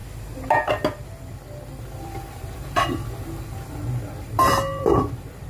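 Stainless steel cookware clinking: a few sharp metallic knocks, the loudest group with a brief ring about four and a half seconds in as the domed steel lid is set on the pan.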